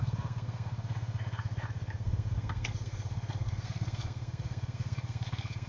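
A small engine running steadily in the background, a low hum with a fast even pulse, under light rustling and crackling of steps through grass.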